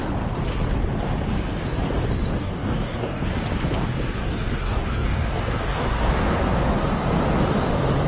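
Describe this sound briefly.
Steady road traffic noise heard while riding a bicycle through city streets, a dense rumble and hiss with wind on the microphone.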